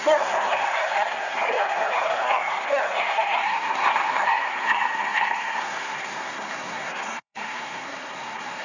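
Dogs barking and yipping repeatedly, about every half second, over a steady background din; the barking stops about five and a half seconds in.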